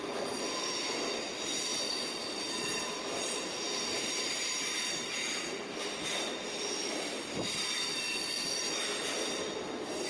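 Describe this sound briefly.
Wheels of a slowly moving SBB double-deck passenger train squealing, several high steady tones that waver and come and go over a low rolling rumble.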